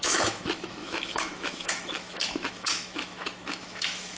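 Close-miked chewing of food: short, sharp crunching and wet mouth clicks at an uneven pace, about two a second, over a low steady electrical hum.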